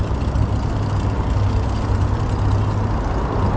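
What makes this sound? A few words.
road traffic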